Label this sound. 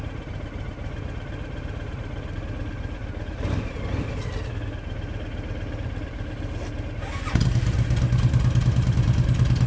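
motorcycle engine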